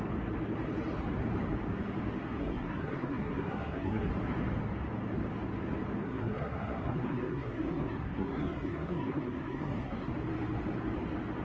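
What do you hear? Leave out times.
Steady tyre and engine noise inside a car's cabin while it cruises at motorway speed, with a low, even drone.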